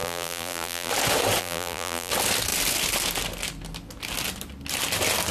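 Clear plastic packaging crinkling as hands handle and unwrap bagged magazines. There is a quieter pause about three seconds in before the crinkling picks up again.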